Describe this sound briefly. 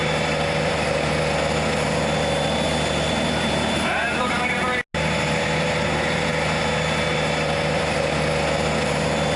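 Large farm-tractor diesel engines running steadily under load during a tractor pull.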